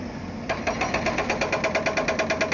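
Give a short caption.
Hydraulic rock breaker on a Cat 320D excavator hammering rapidly into rock, over the excavator's steady diesel engine.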